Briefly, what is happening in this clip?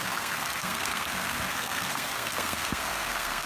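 Heavy rain pouring onto a river's surface: a dense steady hiss with sharp individual drop splats.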